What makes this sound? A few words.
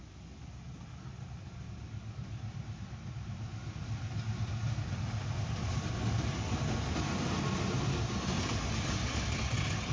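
freight train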